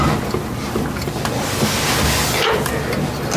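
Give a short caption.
A handful of sharp clicks and knocks as the chrome trim plate of a Moen shower valve is seated against the wall and the valve stem is handled.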